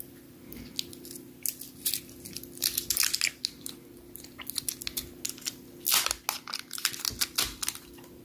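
Paper wrapper of a Maoam Bloxx chewy candy being torn and crinkled open by hand: irregular crackling, loudest in two spells, around three seconds in and again about six seconds in.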